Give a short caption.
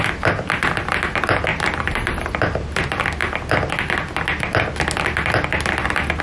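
Fast continuous typing on a GG75 mechanical keyboard with JWK Illusion switches and Aifei doubleshot SA-profile keycaps, modded with PE foam, two layers of tape and its silicone PCB dampening cut out: a dense run of keystrokes.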